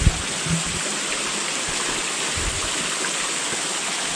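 Small waterfall spilling in thin streams off a limestone ledge and splashing onto the rocks below, a steady even rush of falling water. A few soft low bumps near the start.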